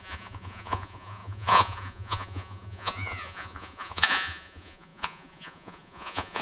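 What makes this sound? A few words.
kitten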